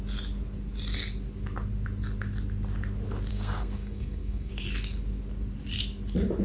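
Baby macaque biting and chewing raw bitter melon: faint, scattered wet crunches and clicks about a second apart.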